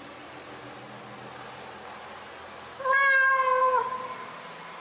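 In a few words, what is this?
cat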